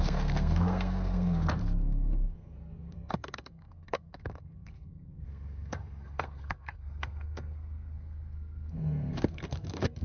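Car tyre rolling over and crushing packets of instant noodles: loud crackling and crunching of the plastic wrappers and dry noodles. Then a quieter stretch of scattered sharp snaps and clicks, and a second loud crackling crush near the end as the tyre presses down on a stack of plastic pieces.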